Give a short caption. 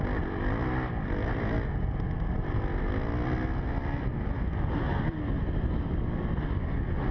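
Honda CRF250X dirt bike's four-stroke single-cylinder engine running under way, its pitch rising and falling several times as the throttle is opened and shut through the gears.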